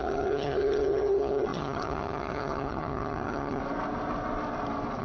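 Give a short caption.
The Traxxas TRX-4 RC crawler's electric motor and gearbox whine as it drives.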